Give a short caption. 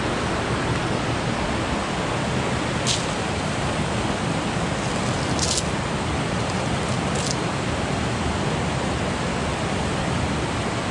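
Fast river water rushing over rocks and a small cascade, a steady dense wash.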